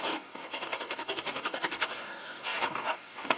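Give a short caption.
Brass-bristle brush scrubbing rapidly back and forth over a small metal carburetor fuel-pump plate, working corrosion off.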